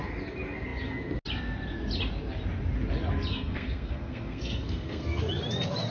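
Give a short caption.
Small birds chirping in many short notes, with a few brief whistled tones, over a steady low outdoor rumble.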